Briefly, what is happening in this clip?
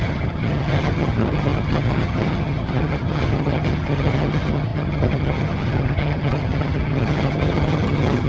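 Steady road noise of a car cruising on a freeway: tyres on the pavement and rushing air over a low rumble, with no breaks.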